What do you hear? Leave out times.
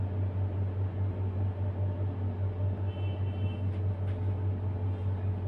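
A steady low mechanical hum with a fainter steady tone above it and a light hiss, broken only by a couple of faint clicks.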